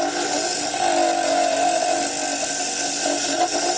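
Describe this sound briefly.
Wood lathe spinning a dart barrel while a hand-held turning tool cuts into the wood: a steady motor hum that wavers slightly in pitch, under a continuous hiss of wood being shaved.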